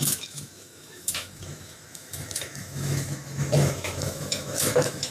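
Wooden rolling pin rolling out dough on a wooden board: a faint low rumble with scattered light knocks and clicks.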